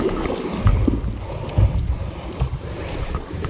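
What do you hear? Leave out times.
Creek water running and sloshing, with wind buffeting the microphone in low rumbles and several short, sharp splashes.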